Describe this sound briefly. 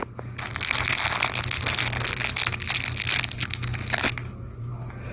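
Thin clear plastic bag crinkling and crackling as it is handled and opened by hand.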